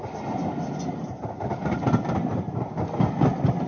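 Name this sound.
train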